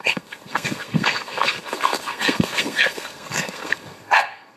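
Shiba Inu puppy making short whines and yips, a few a second, with one sharp, much louder sound about four seconds in.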